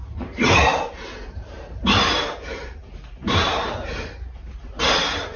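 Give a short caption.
A man breathing hard from exertion during V-sit repetitions.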